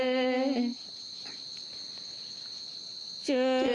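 A steady, high-pitched insect trill, typical of a cricket, runs unbroken through a pause in a slow Karen chanted poem. A long held sung note ends just under a second in, and the chanting comes back in near the end.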